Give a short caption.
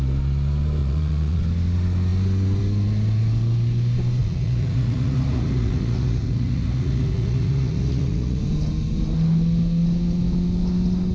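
Kawasaki Ninja ZX-6R's inline-four engine running through an Akrapovič exhaust while riding, with wind rushing over the microphone.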